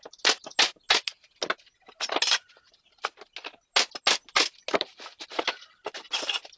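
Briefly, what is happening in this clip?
Pneumatic nail gun firing nails into a wooden frame joint.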